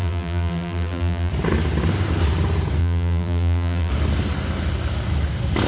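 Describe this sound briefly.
Motorcycles pulling away and riding past, led by the deep, loud exhaust rumble of a Harley-Davidson V-twin bagger.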